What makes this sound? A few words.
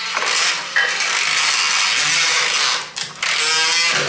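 toy saw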